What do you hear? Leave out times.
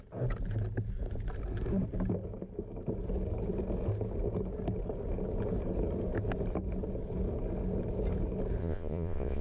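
Steady wind rush and low rumble from a cyclocross bike being ridden off-road.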